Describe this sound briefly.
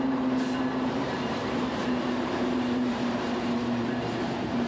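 Union Pacific GE diesel locomotive in dynamic braking, its steady whine growing louder as it approaches.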